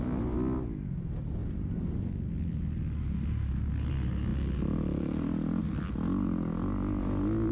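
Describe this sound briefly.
Motocross bike engine heard from onboard, revving up and dropping back over and over as the rider accelerates, shifts and rolls off around a dirt track.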